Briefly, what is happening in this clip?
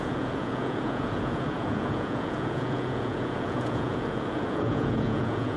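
Minivan driving steadily.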